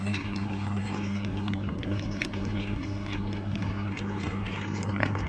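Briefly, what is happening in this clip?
Cats crunching dry kibble, a scatter of small irregular crunches and clicks, over a steady low hum.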